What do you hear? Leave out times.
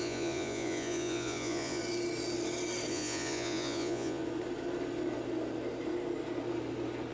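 Band saw running with a narrow 3/16-inch blade, cutting through a block of spalted wood: a steady motor hum under the rasp of the blade in the wood.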